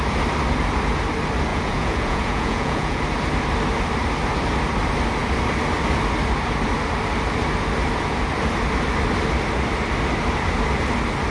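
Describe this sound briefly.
Cabin running noise of a British Rail Class 150 Sprinter diesel multiple unit under way: the underfloor Cummins diesel engine's drone over a steady rumble.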